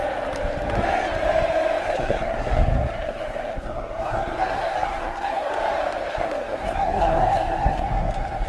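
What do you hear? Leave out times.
A large rock-concert crowd chanting and cheering, heard from within the audience.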